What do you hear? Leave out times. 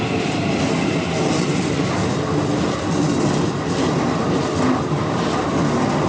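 Keikyu 1000-series electric commuter trains passing close by over a level crossing: a loud, steady rumble of wheels on the rails.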